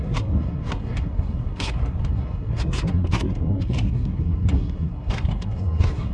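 Metal license plates clacking and scraping against one another as they are flipped through by hand in a wire basket: a string of irregular sharp clinks, over a steady low rumble.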